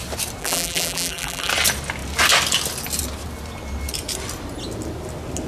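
Bare copper ground wire scraping and small metal anchor pieces clinking as the wire is threaded and pulled through them by hand: a few light, sharp clicks, the loudest about two and a half seconds in, over a steady low rumble.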